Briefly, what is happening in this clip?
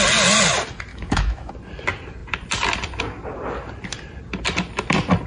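Small cordless power screwdriver driving the armrest screws into an office chair's seat.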